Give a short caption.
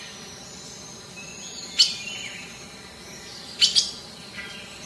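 Wild birds calling: scattered short chirps and sharp chip notes.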